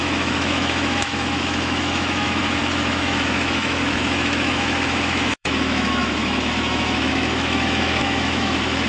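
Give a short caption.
Farmtrac 45 tractor's three-cylinder diesel engine running steadily under load while it pulls a disc harrow through dry soil.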